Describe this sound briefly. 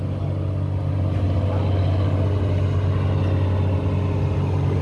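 Heavy diesel engines running with a steady low drone, from the ferry's tug and the lorries aboard.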